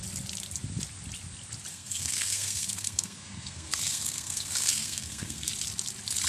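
Water poured from a plastic bucket over a hand, splashing and trickling onto soil and leaves at the base of plants, strongest in the second half.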